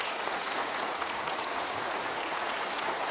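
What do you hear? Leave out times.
An audience applauding.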